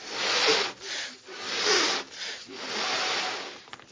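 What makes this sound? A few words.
human breath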